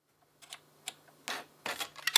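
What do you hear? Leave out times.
Plastic and metal clicks and clunks of a cassette being handled and loaded into a Technics cassette deck.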